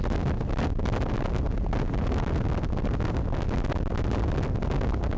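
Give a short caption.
Loud wind buffeting the camera microphone on the deck of a moving boat, in constant gusts that drown out other sound.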